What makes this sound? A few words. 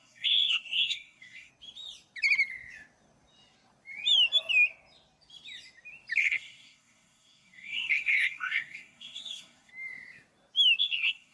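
magpie-robin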